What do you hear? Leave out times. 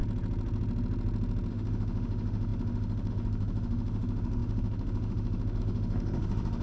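Small single-cylinder four-stroke outboard motor, a Mercury F3.5, running steadily and pushing an inflatable boat along.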